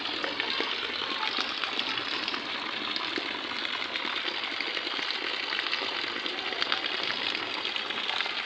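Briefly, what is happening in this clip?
Heavy rain pouring steadily onto a flooded dirt courtyard, splashing into the standing water.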